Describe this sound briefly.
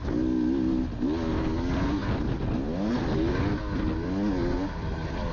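KTM 300 XC two-stroke dirt bike engine racing around a motocross track, its pitch rising and falling over and over as the throttle is opened and chopped through the corners and jumps, over a steady low rush of wind and track noise.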